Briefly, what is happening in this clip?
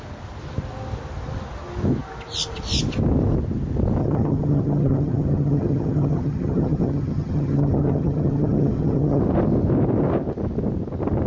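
Wind buffeting the microphone.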